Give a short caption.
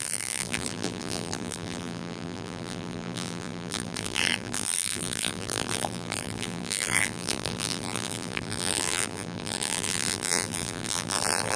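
Dried ental (lontar palm) leaf being cut and split into strips with a small metal blade, with rustling of the stiff leaf as it is handled. The sound comes as scattered short slicing and rustling strokes.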